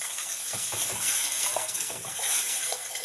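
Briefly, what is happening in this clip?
Kitchen tap running into a plastic basin of oil palm fruits as they are rinsed and stirred by hand, the water splashing over the nuts.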